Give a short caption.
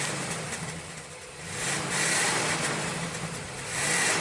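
1977 Mercury Cougar XR7's V8 engine idling steadily.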